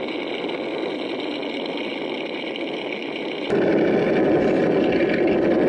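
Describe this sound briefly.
Simulated V8 engine sound from an RC crawler's sound module, running steadily and switching abruptly between louder and quieter stretches several times.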